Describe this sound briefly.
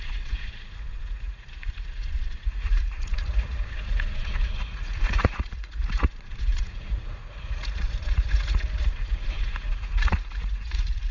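Norco Shore 2 mountain bike riding fast down a dirt and loose-stone trail. The tyres crunch over gravel and the bike rattles and knocks over bumps, under a low buffeting rumble of wind on the chest-mounted camera's microphone.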